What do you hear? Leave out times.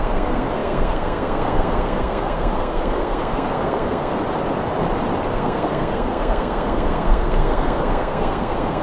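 Eel River running steadily over shallow gravel riffles, an even rushing of water.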